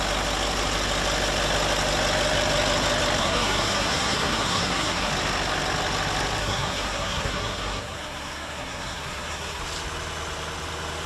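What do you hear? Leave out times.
Range Rover L322's V8 engine running at low revs as the 4x4 crawls over grassy, leaf-covered slopes.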